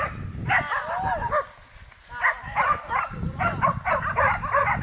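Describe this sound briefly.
A pack of hunting dogs barking and yelping over one another without let-up as they bay a wild boar at close quarters.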